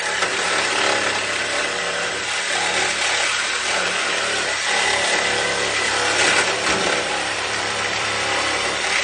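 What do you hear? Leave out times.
Sawzall reciprocating saw cutting through the sheet-steel floorpan and floor channel of a Mazda Miata. It runs steadily.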